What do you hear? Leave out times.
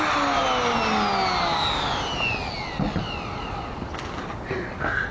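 Compact handheld trim router spinning down after being switched off.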